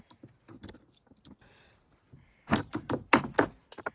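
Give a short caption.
Hammer knocking nails out of old pressure-treated decking boards: irregular bursts of sharp strikes with short pauses between.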